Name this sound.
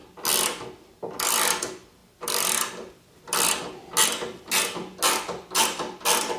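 ratchet wrench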